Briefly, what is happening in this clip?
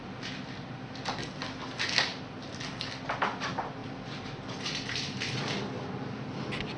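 A kitten playing among paper and wooden blocks: scattered scratches, rustles and light taps.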